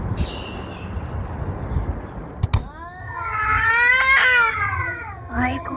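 A domestic cat's long, drawn-out yowl begins about three seconds in and rises and then falls in pitch over about two seconds. It then drops into a lower, wavering moan: the caterwaul of a cat squaring up to another cat. Just before the yowl, a sharp double click is the loudest sound.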